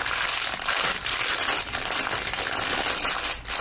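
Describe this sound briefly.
Clear plastic film and a plastic bag of diamond-painting drills crinkling and rustling as they are handled, in irregular uneven strokes.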